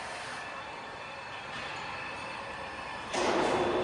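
Rotary charcoal carbonization furnace and its screw-conveyor drive motors running: a steady mechanical hum with faint steady tones. It gets suddenly louder a little over three seconds in.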